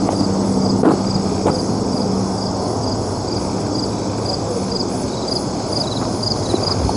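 Insects chirping: a steady high-pitched chorus with a regular train of short chirps, several a second, growing clearer in the second half. A single sharp knock about a second in is the loudest sound.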